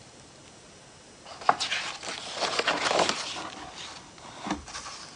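A page of a hardcover picture book being turned: a paper rustle with a sharp flick about one and a half seconds in, then softer rustles near the end.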